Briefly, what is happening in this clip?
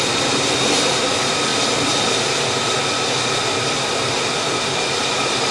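F-35C's single F135 turbofan engine running on the flight deck.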